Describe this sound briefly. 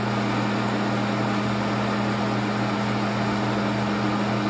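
Electric quartz heater's fan motor running steadily, with a low hum over a rush of air, while the heater lies on its back with its tip-over safety switch bypassed.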